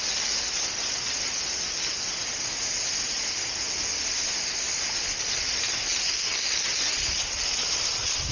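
A hose spray nozzle shooting a jet of water onto a concrete walkway: a steady hissing spatter as the concrete is rinsed down.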